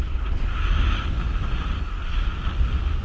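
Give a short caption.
Wind buffeting the microphone of a camera on a paraglider in flight, a steady low rumble.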